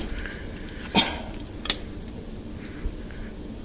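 Handling noise of a soft plastic bubble CPAP nasal prong interface being folded and squeezed between the fingers: a few faint clicks and rustles.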